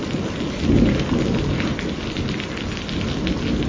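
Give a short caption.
Steady rain with rolling thunder rumbling low.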